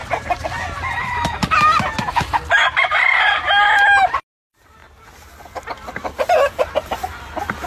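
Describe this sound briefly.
Gamefowl roosters crowing and clucking, several calling over one another from the pens.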